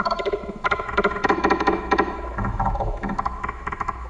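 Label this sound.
noise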